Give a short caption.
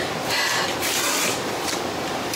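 A woman breathing hard, with about five heavy breaths.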